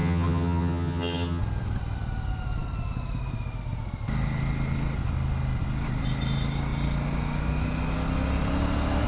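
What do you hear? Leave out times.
Royal Enfield Super Meteor 650's 648 cc parallel-twin engine and exhaust under way on the road.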